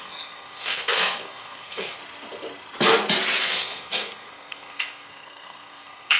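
Light handling noises on a benchtop: a few scattered soft knocks and rustles, a short hissing rustle about three seconds in, and a quick run of clicks near the end, as a small bottle and parts of an oil-test stand are handled.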